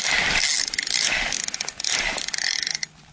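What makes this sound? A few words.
fishing reel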